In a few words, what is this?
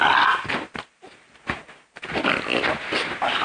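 dog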